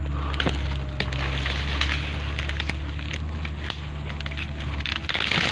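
Dry oil palm fronds and fibrous trunk debris rustling and crackling as they are brushed against, with scattered sharp snaps. It grows into a dense crackle about five seconds in.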